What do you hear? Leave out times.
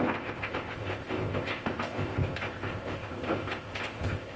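Arçelik front-loading washing machine tumbling wet laundry in the rinse water.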